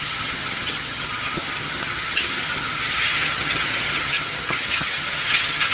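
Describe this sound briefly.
Char kway teow (flat rice noodles) sizzling in a wok over a charcoal stove, with quick scraping and clanking of a metal spatula against the wok as they are stir-fried.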